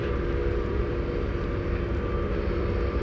Binckhorst Harbour, Saturnusstraat
ship leaving harbour, cranes. Telinga Parabolic mic. Binckhorst Mapping Project